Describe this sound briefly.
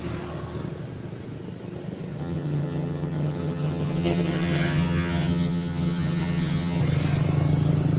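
Motorcycles riding past on the road.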